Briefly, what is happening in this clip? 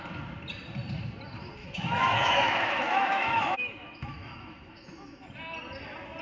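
Game sound in a school gym: a basketball dribbling on the hardwood court amid voices from the players, benches and spectators. It gets louder in three stretches that start and stop abruptly.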